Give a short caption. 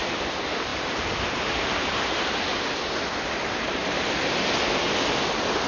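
Sea surf washing in the shallows.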